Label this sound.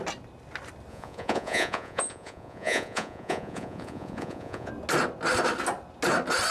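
engine starter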